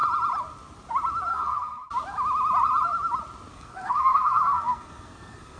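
Common loon tremolo calls: a rapid, wavering laughing call, given four times in a row.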